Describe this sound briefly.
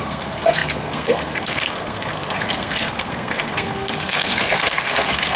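Water from a garden hose trickling steadily into a plastic tub.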